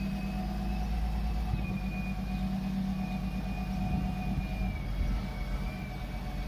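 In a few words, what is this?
wheel loader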